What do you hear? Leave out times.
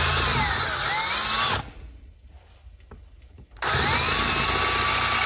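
Cordless drill drilling into the metal plug over the low-speed idle mixture screw of a Kohler Courage carburetor.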